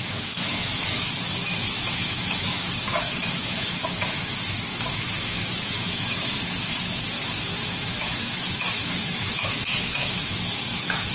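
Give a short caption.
Chicken pieces sizzling as they sauté in a frying pan, stirred with a wooden spatula that now and then scrapes and knocks against the pan. The sizzle is a steady hiss throughout, with a few short knocks scattered through it.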